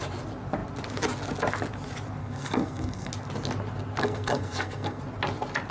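Paper cards and their packet being handled and opened: irregular light rustles, taps and clicks.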